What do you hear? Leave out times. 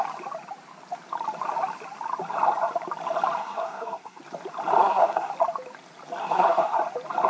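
Muffled water sloshing and gurgling, picked up by an underwater camera resting on a lake bed.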